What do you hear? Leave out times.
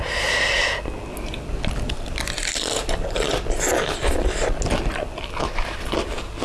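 Close-miked chewing and crunching of mouthfuls of spicy papaya salad with raw vegetables.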